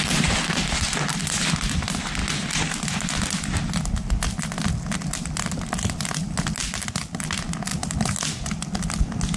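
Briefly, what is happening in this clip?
Wood campfire crackling.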